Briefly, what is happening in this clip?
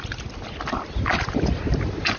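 Hand plunger washer on a wooden pole pushed up and down through soapy water and clothes in a plastic tub.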